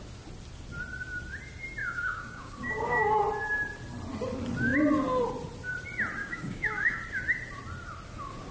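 Choir singers imitating jungle birds and animals: scattered whistled and voiced calls that swoop up and fall away, starting about half a second in, thickest in the middle with some lower voices joining, then thinning out.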